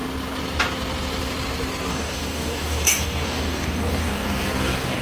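A motor vehicle's engine running steadily at idle, a low even hum that grows a little louder near the end, with two short clicks.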